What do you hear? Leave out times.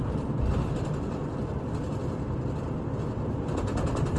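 Shimabara Railway route bus under way, heard from inside the cabin: a steady drone of engine and road noise, with a few brief knocks or rattles.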